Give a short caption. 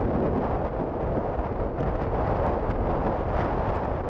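Heavy wind buffeting on a GoPro Session's microphone on a moving Yamaha FZ-09 motorcycle: a loud, steady rushing rumble that all but buries the engine.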